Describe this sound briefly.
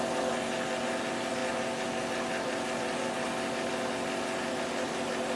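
Aquarium pump running with a steady hum made of several pitches, under a faint even hiss of moving water.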